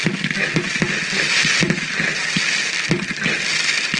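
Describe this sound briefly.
Aerial fireworks display: shells bursting one after another with many sharp bangs over a steady crackling hiss of spark-trailing stars.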